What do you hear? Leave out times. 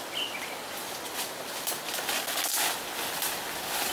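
Chimpanzee breaking a stick in leafy undergrowth to make a digging tool.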